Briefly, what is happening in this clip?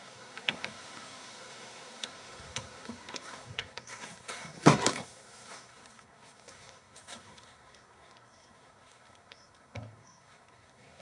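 Hard plastic knocks and clatter from handling pond filter parts, tubing and black plastic pipe fittings.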